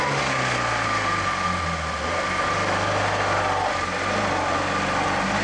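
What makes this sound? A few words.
car engine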